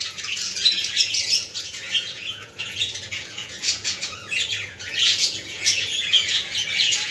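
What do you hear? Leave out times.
Caged budgerigars chattering: a continuous stream of quick, high chirps and squawks.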